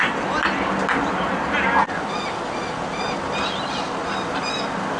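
Four sharp handclaps about half a second apart, then after an abrupt cut, birds chirping faintly over quiet outdoor background.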